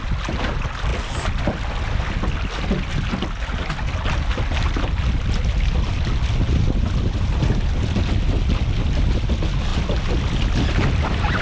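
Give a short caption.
Wind buffeting the microphone, with water rushing and slapping along the hulls of an A-Class sailing catamaran under way.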